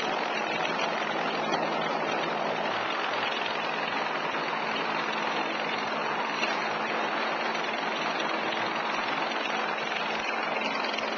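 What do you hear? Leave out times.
Helicopter hovering low and close, its rotor and turbine engine running steadily and loudly.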